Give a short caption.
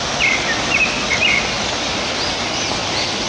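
Fast-flowing river rushing steadily.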